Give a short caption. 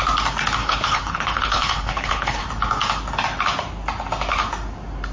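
Continuous typing on a Dygma Raise 2 split mechanical keyboard fitted with pre-lubed 50-gram switches.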